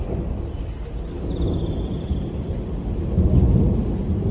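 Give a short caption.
Wind buffeting a handheld camera's microphone outdoors.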